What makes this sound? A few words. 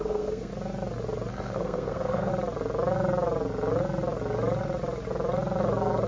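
slide flute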